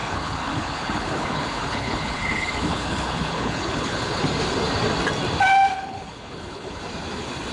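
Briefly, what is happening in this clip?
Small steam saddle-tank locomotive running slowly past with a passenger carriage, its wheels clicking over pointwork.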